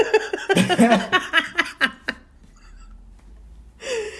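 Two people laughing and talking over each other for about two and a half seconds, then a pause and a short vocal sound near the end.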